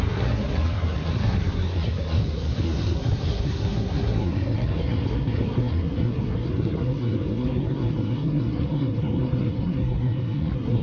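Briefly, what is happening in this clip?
Steady low rumble of a car heard from inside the cabin as it rolls slowly, with a faint steady hum; the level stays even throughout.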